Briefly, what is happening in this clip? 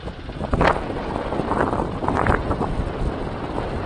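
Wind buffeting a camera microphone aboard a sailing yacht under way, loud and gusty with rapid buffeting.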